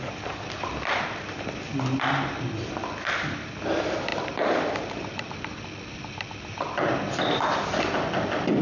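Table tennis rally: a celluloid ball clicking off bats and the table in a steady back-and-forth, the loudest strikes about a second apart, echoing in a large hall.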